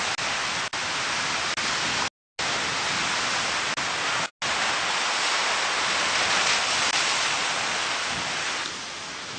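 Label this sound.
ocean surf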